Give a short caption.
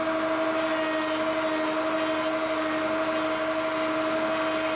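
Electric motor running at a steady hum, driving a rotary cutter that carves a wooden bowl blank.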